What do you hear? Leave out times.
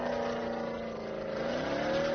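Racing car engines revving hard and accelerating in a string of separate clips. An open-wheel single-seater comes first.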